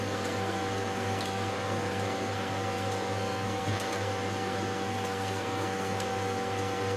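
Steady machine hum: a low drone throbbing about three times a second under two steady mid-pitched tones. There is a faint click about three and a half seconds in.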